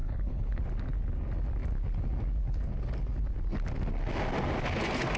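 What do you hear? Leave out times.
Steady low road and engine rumble inside a car's cabin as it drives on a snowy road.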